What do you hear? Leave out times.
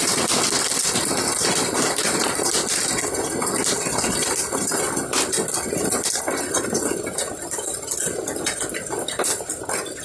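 Hail pelting down, a dense rattle of small hard impacts on hard surfaces.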